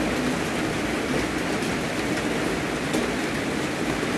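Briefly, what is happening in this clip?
A steady hiss of even noise.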